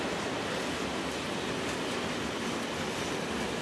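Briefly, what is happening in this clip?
Freight train of tank wagons rolling past behind an electric locomotive: a steady loud rumble of wheels on the rails.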